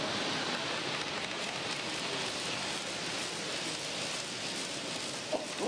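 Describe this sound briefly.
HO scale model freight train rolling along the track.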